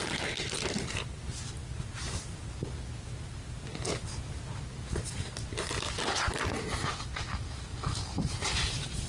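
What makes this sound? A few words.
plastic bag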